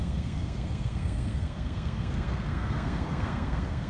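Long freight train of loaded open wagons running along the track, a steady low rumble.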